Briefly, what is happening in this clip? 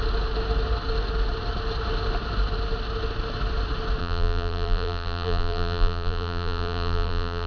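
A vehicle running at a steady pace, with engine drone and road noise: a low rumble and a few steady tones that do not change.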